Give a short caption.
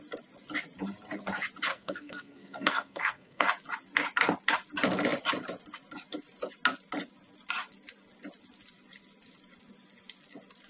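A slotted spatula stirring chopped onion and garlic in hot oil in a nonstick frying pan: many irregular scrapes and taps against the pan over a light sizzle.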